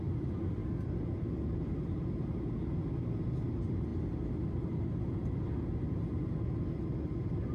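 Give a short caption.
Steady cabin drone inside a Boeing 737-800 on approach: CFM56-7B engine and airflow noise, heaviest in the low end.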